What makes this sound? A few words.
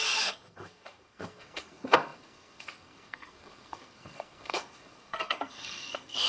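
cordless drill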